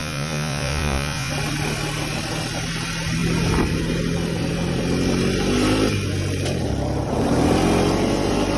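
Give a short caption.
Honda utility ATV's single-cylinder four-stroke engine running under way.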